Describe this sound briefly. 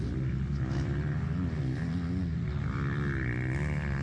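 Motocross dirt bike engines running and revving.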